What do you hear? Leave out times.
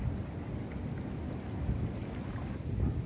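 Wind rumbling on the microphone over the wash of seawater flooding the ground in a sea surge, a steady noise with no tune or voice.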